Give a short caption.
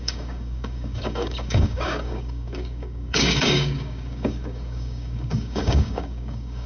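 Footsteps in sneakers thudding down carpeted stairs.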